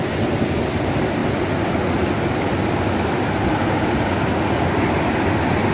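Water rushing over rocks in a shallow stream, a steady noise that does not change.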